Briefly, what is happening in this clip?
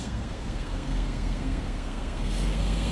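Hyundai Green City city bus's C6GB CNG engine running low.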